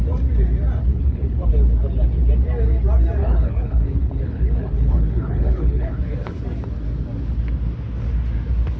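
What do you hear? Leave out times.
Steady low running rumble inside a moving Vande Bharat train coach, with voices talking over it throughout.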